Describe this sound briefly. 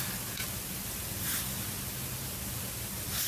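Tarot cards being handled.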